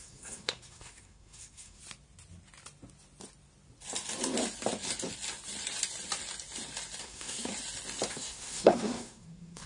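Folded paper message slips rustling and crinkling as they are taken out of a bowl and laid out, with small taps. Light scattered clicks come first, then dense rustling for about five seconds, with one sharp tap near the end.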